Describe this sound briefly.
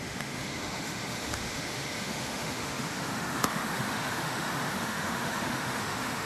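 Fast-flowing river in full flow.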